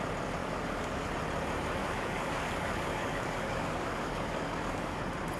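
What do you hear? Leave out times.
Steady, even rushing noise with a low hum underneath from the brine-making setup's water and pump, running while the hose is laid into the tank of rock salt.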